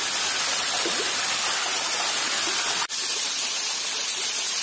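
Waterfall rushing steadily, a dense hiss of falling water, broken by a momentary drop-out about three seconds in.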